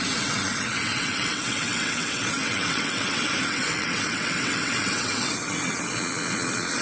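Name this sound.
radio static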